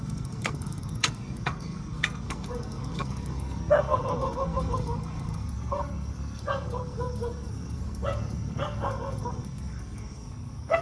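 A dog barking in short bursts, starting about three and a half seconds in and recurring several times, over a steady low background rumble. A few sharp clicks come before the barking.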